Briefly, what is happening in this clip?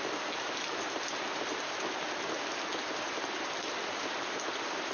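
A steady, even hiss like falling rain, with a few faint ticks scattered through it.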